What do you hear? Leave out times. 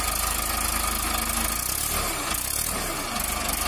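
Mahindra Arjun 555 DI's four-cylinder diesel engine running under load as the tractor tries to drive out of deep mud.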